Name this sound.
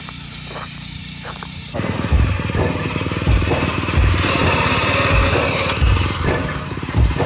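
reaper engine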